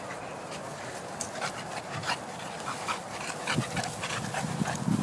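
Dogs panting and snuffling as they greet and play, with scattered short clicks, getting louder toward the end.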